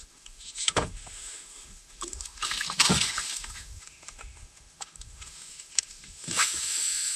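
Silence for under a second, then handling noise aboard a fishing kayak: several knocks and thumps against the plastic hull, the loudest about one and three seconds in, over light water and wind noise. Near the end the angler makes a cast, and a steady high whir carries on as the reel pays out line.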